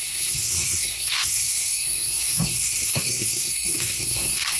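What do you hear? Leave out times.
Night insect chorus.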